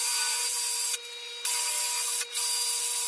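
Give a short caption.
Makita cordless drill whirring faintly in short on-off bursts, spinning a wooden drill handle held in its chuck while sandpaper is pressed against the turning wood.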